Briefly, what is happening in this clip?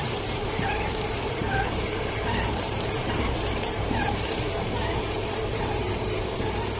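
Paging machine with a press feeding plastic bags one by one.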